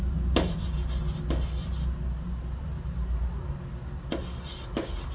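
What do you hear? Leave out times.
Chalk writing on a chalkboard.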